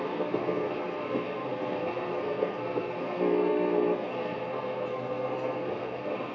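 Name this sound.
radio static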